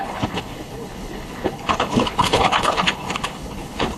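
Light clicking and clattering of air-conditioner service gear being handled: a small metal fitting and a refrigerant gauge manifold with its hoses. A quick run of clicks comes about two seconds in, and one sharp click comes near the end.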